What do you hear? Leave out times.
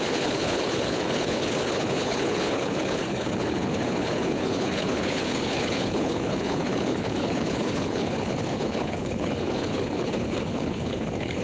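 ATV engine running steadily under way, heard from the rider's seat.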